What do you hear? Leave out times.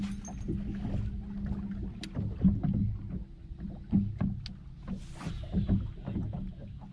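Electric trolling motor humming steadily under a fishing boat, with scattered small clicks and taps.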